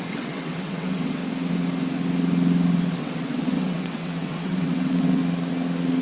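Steady low drone of a running motor, swelling and fading in loudness, with a few faint ticks over it.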